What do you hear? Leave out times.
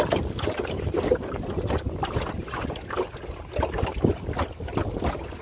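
Water lapping and gurgling along the hull of a small wooden Shellback sailing dinghy under way, an irregular run of small splashes, with wind rumble on the microphone.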